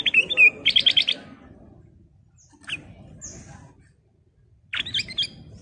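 A caged kutilang emas bulbul singing in short bursts of clear, quick whistled notes. Two phrases come in the first second and a half, the second a fast run of five or six notes, then a single note about three seconds in and another short phrase near the end.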